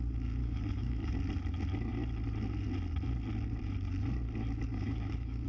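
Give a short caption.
Four-wheeler (ATV) engine running at a steady speed while riding, with the rushing and rattling of the vehicle under way on a dirt trail.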